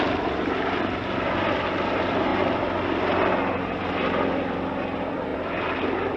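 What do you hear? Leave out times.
AgustaWestland AW189 coastguard search-and-rescue helicopter running at climb power as it lifts off and flies away.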